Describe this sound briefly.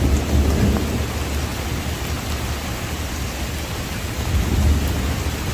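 Thunder rumbling over steady rain during a thunderstorm.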